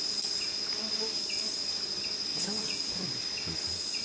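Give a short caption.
Tropical rainforest insects: a steady high-pitched insect drone.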